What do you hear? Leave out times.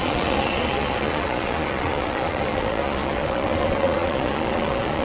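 PVC coil mat extrusion line running, its motors and oven section giving a steady mechanical roar with a faint high whine over it.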